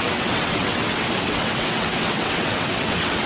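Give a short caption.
Small waterfall pouring over boulders into a rock pool: a steady, even rush of falling water.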